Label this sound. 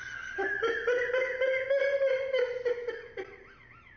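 laughter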